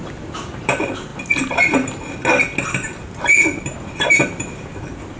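Metal fork clinking and scraping on a ceramic plate as noodles are twirled, mixed with chewing. It comes as a string of short sounds from about a second in until past four seconds.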